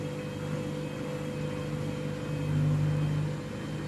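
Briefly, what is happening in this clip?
Candy washing machine in its final spin: the motor and drum run with a steady hum and a light whine, with a couple of brief swells along the way.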